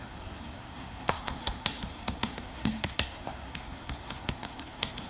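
Hands patting skincare product into the face, quick light slaps of palms and fingertips on moist skin. The faint sharp pats begin about a second in and come irregularly, about four a second.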